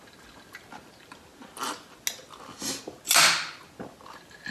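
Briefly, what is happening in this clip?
Mouth sounds of someone eating: chewing.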